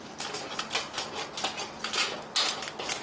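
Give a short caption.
Yellow-handled straight-cut aviation snips cutting through a corrugated steel roofing panel: a rapid run of sharp snips and crunching, rattling sheet metal.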